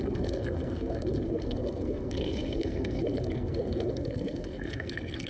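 Water heard through an underwater camera: a steady, muffled water noise with many short, faint clicks and crackles scattered through it.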